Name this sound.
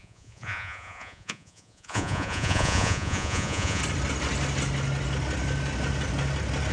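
tractor engine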